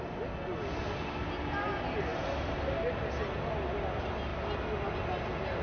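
Indistinct chatter of several people talking in a large indoor hall, over a steady low hum of the room.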